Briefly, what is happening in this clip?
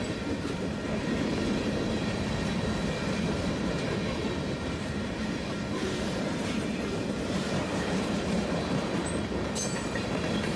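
Union Pacific freight train's cars rolling past at speed: a steady, loud rumble and clatter of steel wheels on the rails, with brief high squeals from the wheels now and then.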